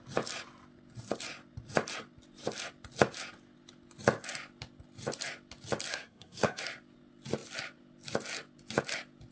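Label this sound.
knife chopping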